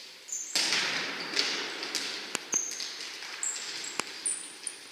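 Several sharp knocks of a futsal ball being kicked and bouncing on the court. Short high squeaks of players' shoes on the hall floor come between them, over a wash of noise that starts suddenly about a second in.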